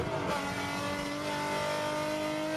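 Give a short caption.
Nissan 350Z's 3.5-litre V6 heard from inside the cabin under way.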